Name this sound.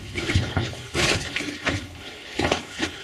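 footsteps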